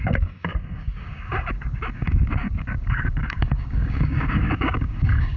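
Safari vehicle rolling slowly along a rough dirt track, heard from inside the cab: a steady low engine and road rumble with frequent knocks and rattles as it jolts.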